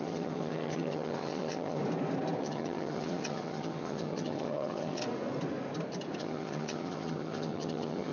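A train's roll-type destination sign winding its blind from one destination to the next, a mechanical running sound with scattered sharp clicks, over a steady background murmur.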